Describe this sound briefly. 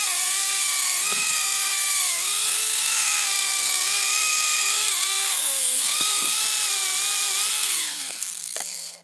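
Angle grinder with a wire wheel brush running against a rusty bench vise, scouring off the rust. Its whine wavers and dips in pitch as the brush is pressed onto the metal.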